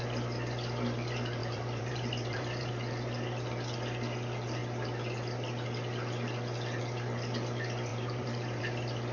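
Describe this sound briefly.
Saltwater reef aquarium's circulating water, a steady trickling and bubbling over a constant low pump hum.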